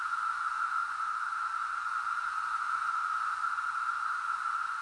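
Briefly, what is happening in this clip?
Chorus of Brood X periodical cicadas: many insects calling at once in a loud, steady, unbroken drone.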